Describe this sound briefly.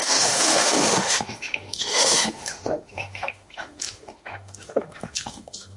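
Close-up eating sounds.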